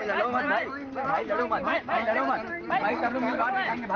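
Loud, overlapping chatter of several young men's voices talking over one another.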